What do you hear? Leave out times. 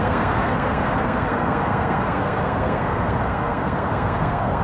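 Steady low rumbling background noise with no distinct events.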